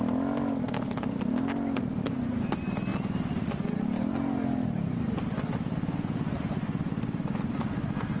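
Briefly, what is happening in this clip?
Engines revving up and down again and again over a steady rumble.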